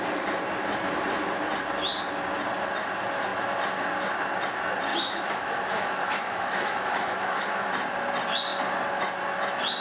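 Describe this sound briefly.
Electric wood lathe running steadily with a hum while a wooden kokeshi doll blank is turned, a hand-held cutting tool shaving the spinning wood.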